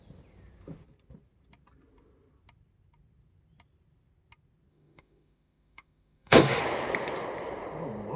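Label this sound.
rifle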